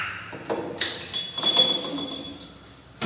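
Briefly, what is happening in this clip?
A metal spoon clinking against a small glass jar.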